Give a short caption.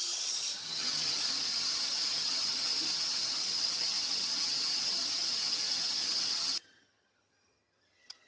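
Table saw running and cutting pine boards, a loud steady whine whose pitch wavers as it cuts.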